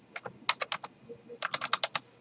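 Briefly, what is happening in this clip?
Computer keyboard typing: several quick runs of keystrokes with short pauses between them, as a number is typed into a spreadsheet cell and entered.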